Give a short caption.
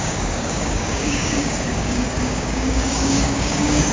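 Steady urban road traffic noise.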